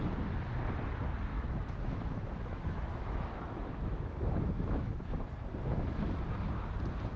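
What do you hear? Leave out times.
Wind buffeting the microphone: a loud, steady rumble with no let-up.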